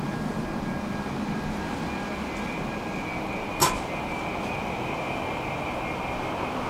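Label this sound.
car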